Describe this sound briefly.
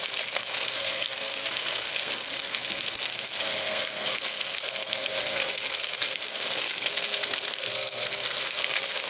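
Upright vacuum cleaner running on carpet with a steady motor whine, sucking up crunchy confetti-like debris that crackles and rattles through the clear tube.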